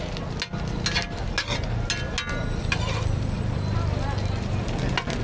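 Metal spatula scraping and clinking against a large flat steel pan as pieces of food are stirred and scooped, in irregular sharp clicks over frying sizzle, with background chatter.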